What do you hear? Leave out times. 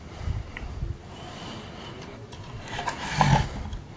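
Hands handling small parts: light rubbing and scattered clicks of a coil of solder and fingers against a plastic toy housing.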